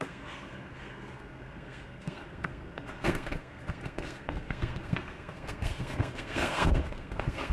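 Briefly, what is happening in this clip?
A shipping package being opened and its contents handled: scattered rustling, taps and knocks.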